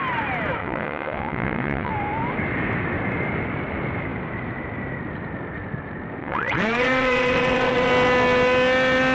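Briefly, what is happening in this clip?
Onboard sound of a Beta 1400 RC model plane.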